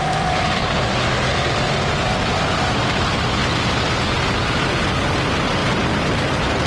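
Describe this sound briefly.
Fox-body Ford Mustang running hard down a drag strip.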